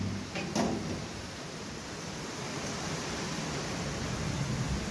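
Metal clanks from the sliding bolt and padlock of a steel door, one at the very start and another just under a second in, over a steady hiss of heavy rain.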